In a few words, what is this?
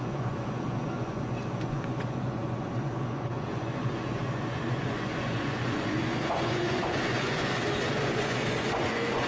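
electric train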